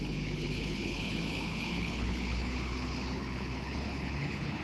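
Large coach bus's diesel engine running as the bus drives past close by and turns in: a steady low engine note with a hiss above it. It gets a little louder after about a second.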